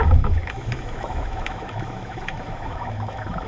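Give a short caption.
Muffled underwater rumble picked up through a camera's waterproof housing on a scuba dive.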